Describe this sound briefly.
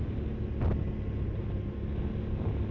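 Off-road vehicle engine running while driving a rough dirt track, its pitch rising and falling with the throttle a few times. Occasional knocks.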